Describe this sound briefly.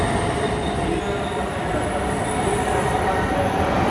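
A Tsubasa shinkansen train running slowly into the station toward the waiting Yamabiko train to be coupled, a steady rail noise growing slowly louder, with a faint high wheel squeal at times.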